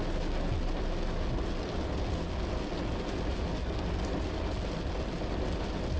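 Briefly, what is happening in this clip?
Heavy rain drumming on a car's roof and windshield, heard from inside the car.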